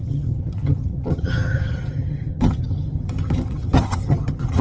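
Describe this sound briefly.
Steady low rumble inside a car, with a handful of sharp clicks and knocks in the later part.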